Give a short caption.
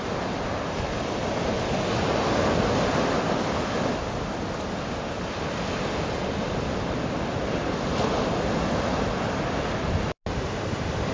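Ocean surf.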